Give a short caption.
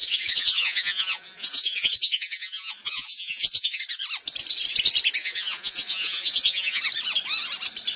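Lesser whistling ducks calling as a flock in a bird-lure recording: many overlapping high whistles that fall in pitch, almost unbroken.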